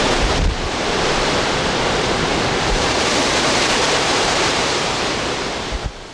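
Hurricane-force wind gusting hard over the microphone and storm waves breaking against the shore, a steady loud rush with low buffeting thumps. It fades out near the end.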